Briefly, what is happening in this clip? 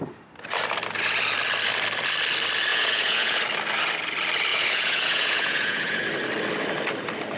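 Toy remote-control car's small electric motor and gears whirring as it drives over dirt.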